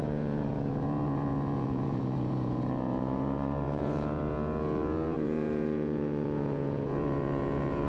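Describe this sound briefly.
A 150cc single-cylinder sport bike engine heard from an onboard camera at racing speed. Its pitch climbs as it accelerates and drops sharply when the throttle is closed for the corners, several times over. Wind buffets the microphone throughout.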